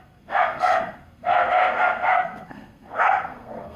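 A dog barking over and over, in bursts of one to three barks with short gaps between.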